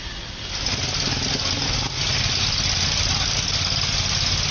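An engine running steadily, a low rumble with a fine pulse, with a steady hiss above it that comes in about a second in.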